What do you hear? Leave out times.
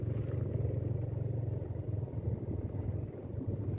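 Motorcycle engine running steadily while riding along a dirt road, with wind rush on the microphone.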